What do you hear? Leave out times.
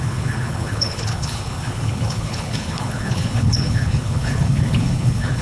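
Steady, distant low rumble of a climbing Boeing VC-25A (747) four-engine jet, with three short, high bird chirps spread through it.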